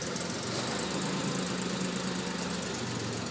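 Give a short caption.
A 1956 Aston Martin DB2/4's straight-six engine running steadily at low revs as the car drives slowly off.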